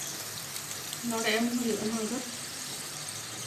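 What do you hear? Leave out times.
Steady sizzling hiss of liquid bubbling hard in a hot steel pan on the stove.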